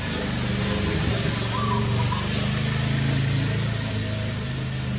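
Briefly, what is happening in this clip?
A steady low mechanical hum, like an engine running, with a few brief high chirps over it.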